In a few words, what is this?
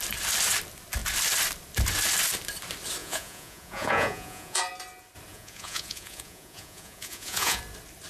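plastic wrap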